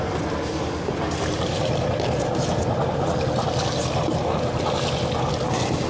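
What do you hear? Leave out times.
Sailing yacht's inboard engine running steadily at low speed while manoeuvring.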